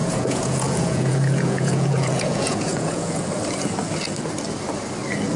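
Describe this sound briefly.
Great Dane puppy chewing and tearing at grass: faint, irregular crunching clicks.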